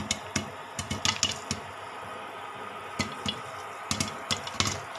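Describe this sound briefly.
Popcorn kernels popping in a covered pan.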